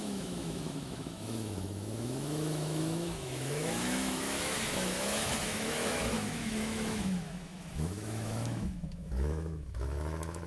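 Off-road 4x4's engine revving hard again and again, its pitch rising and falling as the wheels spin in mud on a steep climb, with a rush of noise around the middle. Near the end the engine is closer and louder with a deep note.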